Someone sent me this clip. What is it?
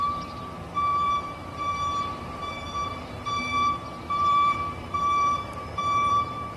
Sound effects > Other mechanisms, engines, machines
Cosntruction site truck reversing
The unmistakable beep of a heavy truck reversing, echoing through the bustling energy of a construction site
heavy, site, construction, reversing, truck